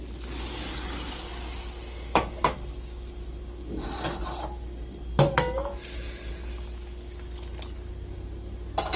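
Hot water and milk being poured into a wok of frying rice and vegetables, with light sizzling. Sharp metal clinks of a pot or utensil against the pan come three times: about 2 s in, about 5 s in, and near the end. A steady low hum runs underneath.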